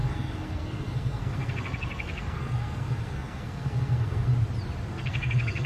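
Outdoor garden ambience with a steady low rumble underneath. Two short, rapid rattling trills sound about one and a half seconds in and again near the end, and a few faint high chirps come just before the second.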